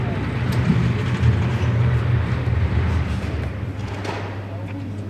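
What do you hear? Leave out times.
A steady low machine hum.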